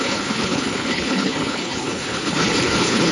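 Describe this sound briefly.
Lionel O-gauge toy trains running on tubular three-rail track: a steady rumble of wheels and motors.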